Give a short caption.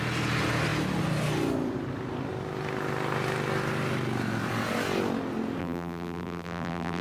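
Engines of a long procession of motorcycles passing one after another, a continuous drone whose pitch rises and falls as each bike goes by.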